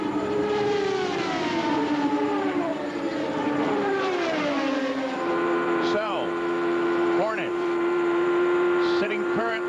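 Indy car engines running at race speed. First several cars pass one after another, each note falling in pitch as it goes by. Then comes the steady, even note of a Chevrolet V8 heard onboard the car, with brief swoops in pitch a few times.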